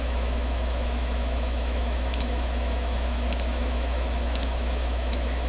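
Computer mouse clicking, about five separate clicks spread a second or so apart, over a steady low hum.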